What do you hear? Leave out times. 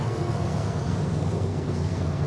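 Engines of a field of super stock dirt track race cars running at race pace around the oval, a continuous loud drone that swells and fades several times as cars pass the grandstand.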